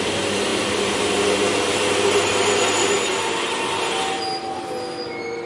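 205 series 3100 electric train rolling slowly past on the station track, with the running noise of its wheels on the rails. The noise eases about four and a half seconds in, leaving a few faint steady tones.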